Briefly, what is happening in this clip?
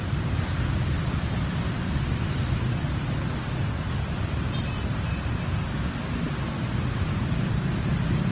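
Steady din of motorbike traffic driving through a flooded street, the engines running with the wash of water around the wheels.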